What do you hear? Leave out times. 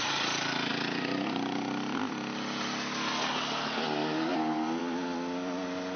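Enduro dirt bikes riding past one after another, their engines revving up and down as the riders work through the gears.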